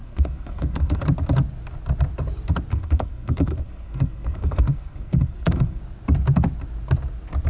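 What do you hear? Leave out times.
Typing on a computer keyboard: quick irregular runs of keystrokes with brief pauses between them.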